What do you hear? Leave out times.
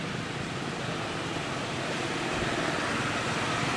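Passing road traffic.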